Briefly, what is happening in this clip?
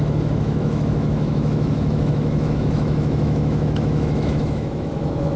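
KiHa 40 diesel railcar's engine running steadily, heard from inside the carriage as a continuous drone.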